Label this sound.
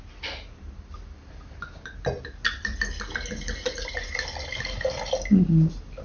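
wine pouring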